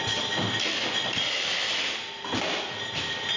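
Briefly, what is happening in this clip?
Small-brewery bottling machinery running with a steady whine, with irregular knocks and the clink of glass bottles as beer is hand-labelled and capped.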